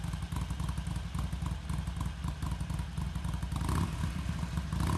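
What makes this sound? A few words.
motorcycle engine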